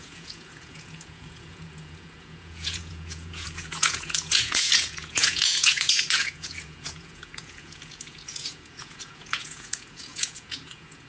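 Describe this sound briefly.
Clear slime being pressed, stretched and folded by hand with green sequin glitter worked into it, giving scattered sticky clicks and pops.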